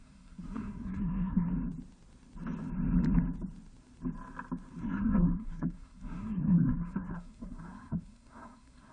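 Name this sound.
sewer camera cable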